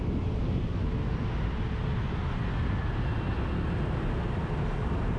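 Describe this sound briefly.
Wind rumbling on the microphone of a camera riding in the open through city traffic, with the steady noise of surrounding cars and motorbikes.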